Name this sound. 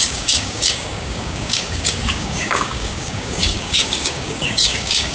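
knife cutting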